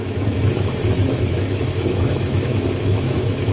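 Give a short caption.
Water running from the tap into a bathtub as it fills: a steady, deep rush of water with a few brief splashes now and then.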